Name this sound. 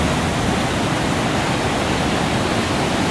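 ocean surf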